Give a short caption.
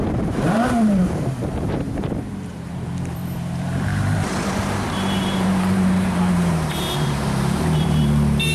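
Ferrari engine revved over and over in slow traffic, its note rising and falling, with car horns tooting. Later it gives way to steady traffic and road noise.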